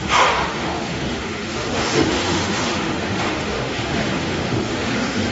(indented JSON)
{
  "title": "SBG, Mas Reig - Granja de cerdos",
  "date": "2011-08-09 20:00:00",
  "description": "Ambiente en el interior de la granja.",
  "latitude": "41.99",
  "longitude": "2.16",
  "altitude": "833",
  "timezone": "Europe/Madrid"
}